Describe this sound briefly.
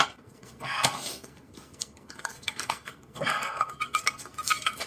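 Eating sounds at a table: short clicks and slurps of noodles being eaten.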